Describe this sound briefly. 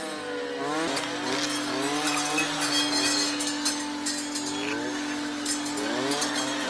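Two-stroke clearing saws (brush saws) running. One revs up and down over and over as it cuts through brush, over another engine held at a steady speed.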